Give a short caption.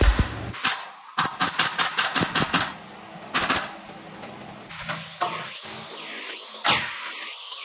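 Pneumatic brad nailer firing nails into wooden slats.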